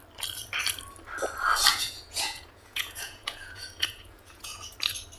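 Close-up eating by hand: fingers squishing and mixing rice into mutton fat curry on a paper plate, and chewing of the soft food. Heard as a string of soft, irregular wet clicks and squelches.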